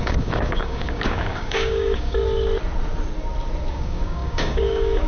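Phone ringback tone over the phone's loudspeaker: a low double ring, two short tones in quick succession, heard twice about three seconds apart. It is the sound of the called phone ringing before anyone answers. A few clicks near the start.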